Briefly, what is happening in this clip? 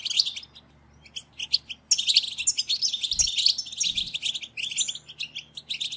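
A group of European goldfinches chattering together.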